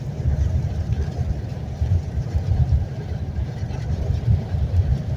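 Steady low rumble of tyre and wind noise inside the cab of a Mercedes-Benz eActros electric truck driving at speed on a wet motorway.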